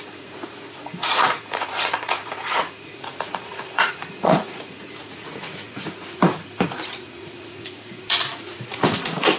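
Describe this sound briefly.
Irregular crunches, clicks and knocks from a Maine Coon kitten busy at its bowl.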